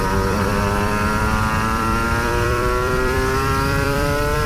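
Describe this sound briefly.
Kawasaki Ninja RR 150's two-stroke single-cylinder engine heard from the saddle while riding. It holds a steady pitch.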